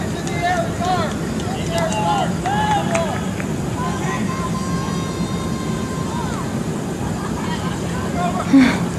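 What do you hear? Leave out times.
Voices of soccer players and spectators calling out, heard at a distance over a steady background rumble.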